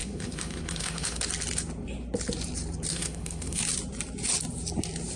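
Small stevia sweetener packets being torn open and crinkled, a run of quick crackles and rustles.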